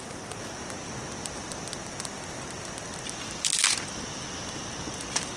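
A dry stick snapped by hand, a quick cluster of sharp cracks about three seconds in, with a small campfire crackling faintly. A steady high insect buzz runs underneath.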